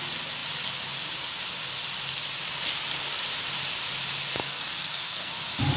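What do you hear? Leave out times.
Grated carrots frying in hot desi ghee in a pot, a steady sizzling hiss.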